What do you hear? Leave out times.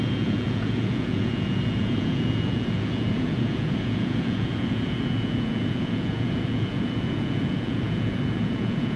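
Boeing 777-300ER's GE90 jet engines at low ground thrust, heard from inside the cabin: a steady low rumble with a faint high-pitched whine that wavers slightly in pitch.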